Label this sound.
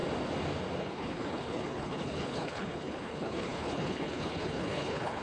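train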